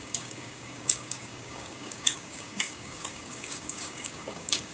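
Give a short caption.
Eating by hand: fingers squishing rice and fish curry on a brass plate, with chewing and wet mouth smacks heard as a string of soft, irregular clicks.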